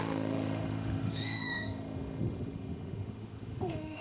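A short, high-pitched animal call about one and a half seconds in, over a steady low motor-like hum that fades out about halfway through.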